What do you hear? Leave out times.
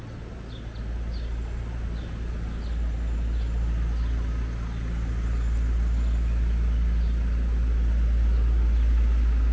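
City street traffic with a steady low rumble.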